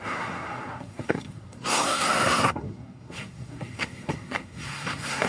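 A person eating hot ramen noodles: a loud breathy slurp about one and a half seconds in, with a run of short clicks and smacks of eating in the second half.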